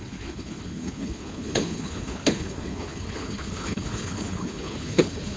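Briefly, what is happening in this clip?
Class 101 diesel multiple unit running slowly along the platform.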